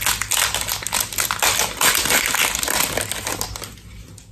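Foil wrapper of a Pokémon trading card booster pack crinkling and crackling as it is torn back and pulled off the cards, dense for about three and a half seconds and then dying away.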